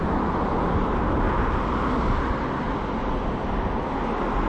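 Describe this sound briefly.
Steady, mostly low-pitched rush of wind and road noise while riding a scooter among traffic.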